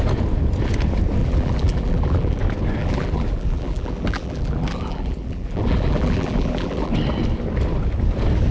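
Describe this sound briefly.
Wind buffeting a GoPro's microphone on a fast mountain-bike descent, over the rumble of knobbly tyres on dirt and rocks and the rattle and clack of the bike taking bumps.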